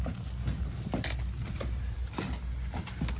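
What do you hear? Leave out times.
Low, steady engine hum with scattered knocks and clicks over it.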